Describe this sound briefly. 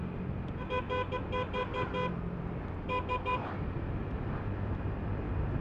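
Motor scooter riding along, its engine and the wind making a steady rumble.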